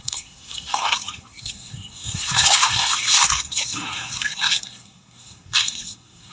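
Water splashing and trickling off a wet cast net as it is hauled up out of shallow water by its rope, in irregular bursts that are loudest about midway.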